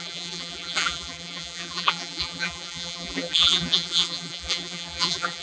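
A person chewing grilled squid and fresh herb leaves: soft, irregular mouth clicks and smacks. A sharper click comes about three and a half seconds in, and a quicker run of clicks near the end.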